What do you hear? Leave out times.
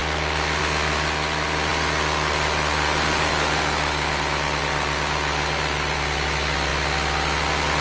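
Paramotor engine and propeller running steadily in flight: a loud, unbroken drone made of a stack of even tones over a haze of rushing noise.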